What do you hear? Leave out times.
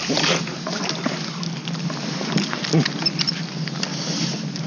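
Steady low motor hum.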